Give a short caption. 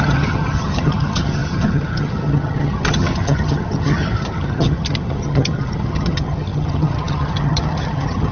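Steady low rumble of a vehicle heard from inside the cab, with scattered light clicks and knocks.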